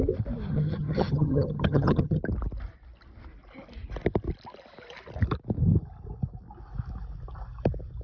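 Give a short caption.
Muffled underwater sound of a swimming pool heard through a submerged camera.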